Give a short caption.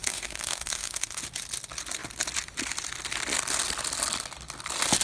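Cardboard box and plastic packaging being handled and unpacked: plastic crinkling and rustling in irregular bursts, with scattered clicks and knocks.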